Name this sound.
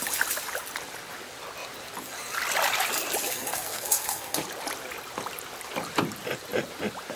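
wading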